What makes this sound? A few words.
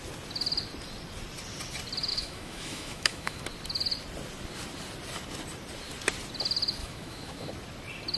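insect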